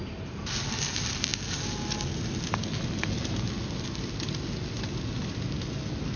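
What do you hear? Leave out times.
Whole fish frying in a shallow metal pan over a wood fire.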